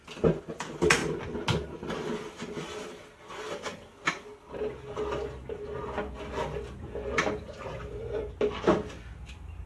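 Hard metal knocks from tongs and the heat-treat kiln door as red-hot steel is taken out, then a wavering sizzle and bubbling for several seconds as the hot steel is held in quench oil to warm it, with a low hum joining about halfway and another knock near the end.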